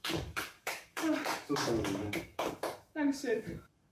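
One person clapping, about four claps a second, over talk.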